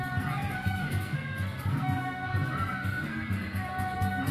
集應廟停車場, 景美, Taipei City - SoundMap20121128-1